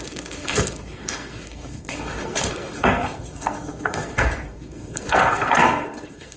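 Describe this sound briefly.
Raw racks of ribs handled in a stainless steel pan as they are flipped over.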